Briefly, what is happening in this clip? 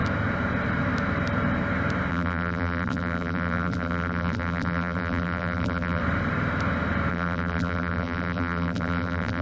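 Steady drone of a Cessna 152's four-cylinder Lycoming O-235 engine and propeller in cruise flight, heard from inside the cockpit.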